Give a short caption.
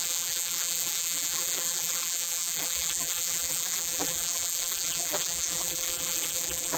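Mustard greens frying in ghee in a kadai, sizzling steadily, while a metal spatula scrapes and taps repeatedly against the pan as the mash is stirred.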